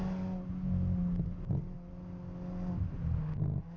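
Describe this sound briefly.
Fiat Panda 100HP's 1.4-litre four-cylinder petrol engine heard through its Ragazzon aftermarket exhaust while the car is driven hard. The note climbs steadily in pitch under throttle and falls quickly several times between pulls, with rushes of noise as the revs drop.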